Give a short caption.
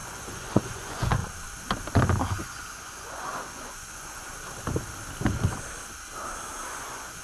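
Irregular dull knocks and water splashing around a small boat as a hooked pike is played towards a landing net.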